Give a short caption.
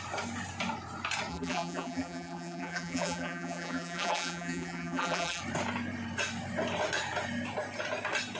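Case 580 Super K backhoe loader's diesel engine running steadily while the backhoe digs, with repeated sharp metallic clanks and knocks from the arm and bucket working the ground.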